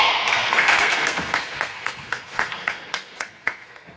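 Hands clapping in a steady rhythm, about four claps a second, fading out near the end. It follows the tail of a loud group cheer in the first second.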